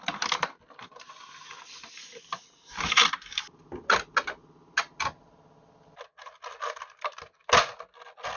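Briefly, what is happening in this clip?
An action-figure window box being opened by hand: cardboard flaps and tabs scraping and tapping, and a clear plastic packaging tray rattling and crinkling as it is slid out and handled, in irregular clusters of clicks and rustles.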